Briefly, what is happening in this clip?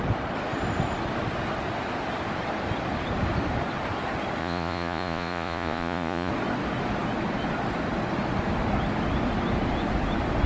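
Steady rushing of water spilling over a low concrete dam.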